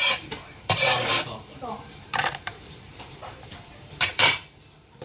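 Kitchen clatter from a cleaver and plastic tubs being handled on a counter: several short scrapes and knocks, one longer scrape just after half a second in and the loudest knock just over three and a half seconds in.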